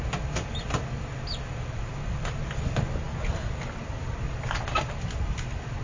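Scattered light clicks and knocks of a pigeon loft being handled while a squab is put back into its nest, over a steady low hum.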